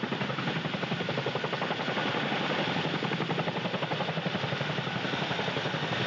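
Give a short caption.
Boeing CH-47F Chinook's tandem rotors and twin turboshaft engines running loud and steady while hovering low and flying past, a continuous dense blade chop with a faint steady turbine whine above it.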